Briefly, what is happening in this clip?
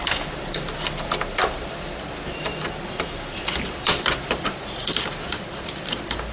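Plastic panel above the keyboard of an HP 540 laptop being pried off with a pry tool.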